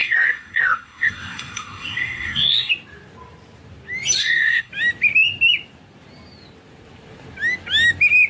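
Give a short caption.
White-rumped shama (murai batu) singing in separate phrases.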